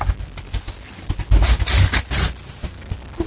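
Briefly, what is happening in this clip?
Two Alaskan Malamute puppies play-fighting on dry grass and twigs.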